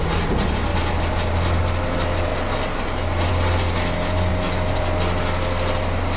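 Steady low hum of the 2020 Isuzu NRR's diesel engine idling, with the low rumble of the steel roll-off box rolling off the back of the truck on its rollers onto the pavement.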